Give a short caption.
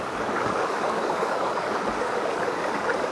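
A stream running, a steady, even rushing of water.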